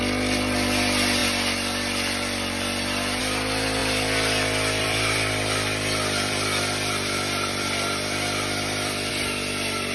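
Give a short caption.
Gas-powered ice auger's small engine running at high revs as the auger bores through lake ice, the pitch wavering slightly as the load changes.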